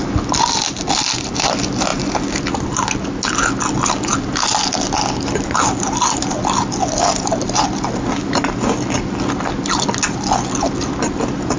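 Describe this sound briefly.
Close-miked biting and chewing of crispy honey butter garlic fried chicken: a steady run of sharp crackling crunches with wetter chews between them.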